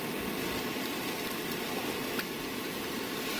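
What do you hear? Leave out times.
Shrimp sizzling in a hot pan as chopsticks stir them, with small clicks of the chopsticks against the pan.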